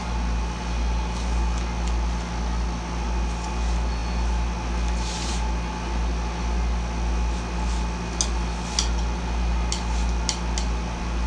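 Air conditioner running at full blast: a steady low hum that swells and fades in an even, slow throb. A few faint clicks come in the second half.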